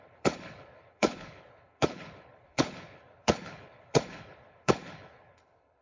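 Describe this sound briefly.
AK-47 rifle (7.62×39 mm) fired semi-automatically.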